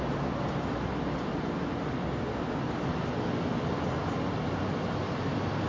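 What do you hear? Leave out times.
Steady outdoor background noise, a continuous rumble and hiss.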